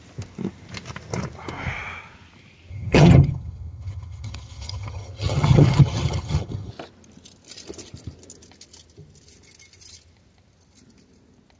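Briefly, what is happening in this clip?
Keys jangling and handling noises as someone settles into the driver's seat of a car.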